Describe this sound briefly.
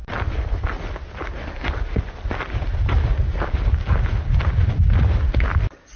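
A hiker's footsteps on a dirt and rock trail over a low rumble on the microphone.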